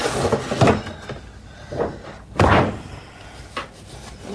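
Packaging being handled as a cardboard shoebox is taken out of its shopping bag: a soft rustle, a couple of knocks, and a louder thump about two and a half seconds in.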